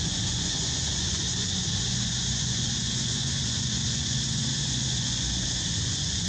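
Steady outdoor background noise: a constant high hiss with a low, even hum beneath it, unchanging throughout.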